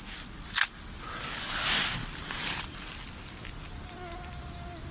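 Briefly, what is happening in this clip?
Gamo PT-85 CO2 air pistol being handled.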